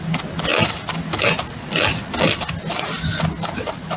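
A multi-needle felting tool stabbing through wool into a foam pad: four short, faint strokes about half a second apart.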